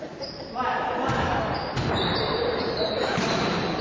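Basketball game in a gym: a ball bouncing on the court, with sharp thuds about two and three and a half seconds in, over the voices of players and crowd echoing in a large hall.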